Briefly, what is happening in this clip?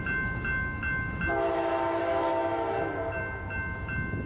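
Grade-crossing warning bells ring rapidly over the rumble of an approaching Amtrak Pacific Surfliner train.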